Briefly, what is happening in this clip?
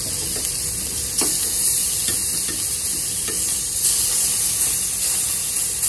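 Chicken pieces sizzling steadily in a hot ridged grill pan.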